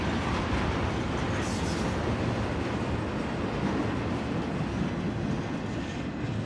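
Steel wheels of a Union Pacific intermodal freight train's trailer-carrying flatcars rolling past on the rails. The steady rolling noise eases off as the last car goes by.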